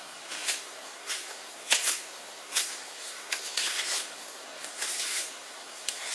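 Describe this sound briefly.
Wood being chopped with a hand tool.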